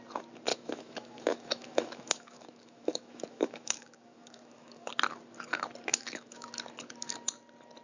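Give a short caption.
Close-miked biting and chewing of brittle baked clay (kulhad and broken clay pot pieces).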